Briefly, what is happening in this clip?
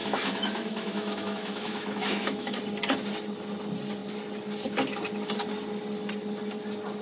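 Steady hum at several fixed pitches, with a few scattered clicks and knocks.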